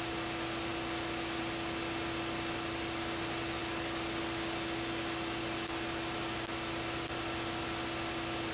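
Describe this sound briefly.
Steady electrical hum at one constant pitch with its overtones over an even hiss, with no game sound: the empty audio track of a silent tape transfer.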